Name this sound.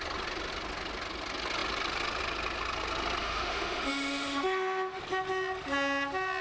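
diesel locomotive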